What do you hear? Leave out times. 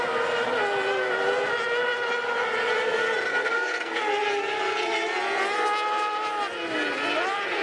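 A pack of kartcross buggies racing, their 600 cc motorcycle engines revving hard. Several engine notes overlap, each rising and falling as the cars brake and accelerate through the corners.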